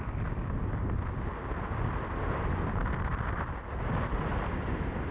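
Strong wind buffeting the microphone of a small boat running at speed across choppy water, a steady low rumble with the hull and spray mixed in.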